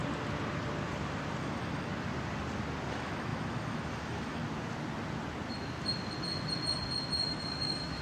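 Steady city traffic rumble. About five and a half seconds in, a high, steady squeal sets in and holds.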